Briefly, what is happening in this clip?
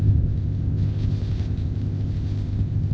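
Nissan R32 Skyline GT-R's twin-turbo straight-six running at a steady cruise, heard from inside the cabin, with heavy rain and road spray hissing against the car.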